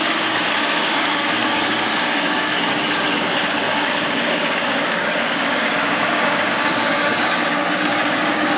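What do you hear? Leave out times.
Gutbrod 2600 DS garden tractor's engine running steadily under load, with its mid-mounted mower deck cutting grass.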